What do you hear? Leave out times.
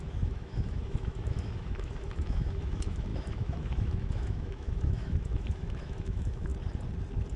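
Wind buffeting an action camera's microphone on a gravel bike ridden at speed.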